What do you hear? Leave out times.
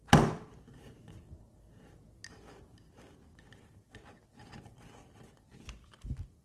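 Handling sounds of a small plastic handheld fan and its packaging: scattered sharp clicks and knocks.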